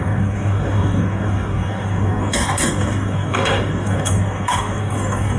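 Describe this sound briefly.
Chopsticks tapping against an empty stainless steel wok.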